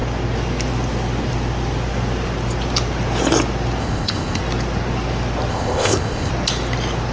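Mouth sounds of a person eating pork-bone hangover soup with a metal spoon: chewing and short slurps, with a few light clicks of the spoon against the dish, the sharpest near the end. A steady low hum runs underneath.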